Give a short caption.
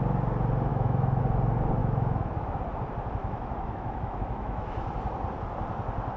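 Motorbike riding on a rain-soaked road.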